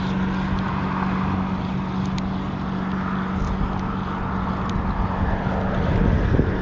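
A steady engine hum over low rumbling wind noise, growing louder near the end.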